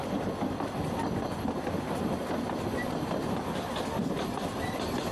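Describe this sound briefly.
Narrow-gauge train running along the line: a steady rumble of wheels on rail.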